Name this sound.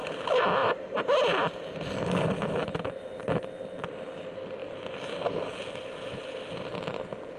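carbon arc torch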